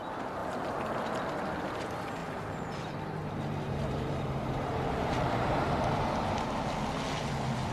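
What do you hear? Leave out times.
A large vintage Mercedes-Benz 600 limousine driving up: engine and road noise grow steadily louder as it approaches.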